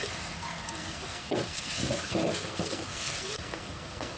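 Dragon fruit being handled with plastic-gloved hands over a ceramic plate: rustling and a few knocks, with one sharp loud click about one and a half seconds in, over a faint steady hiss.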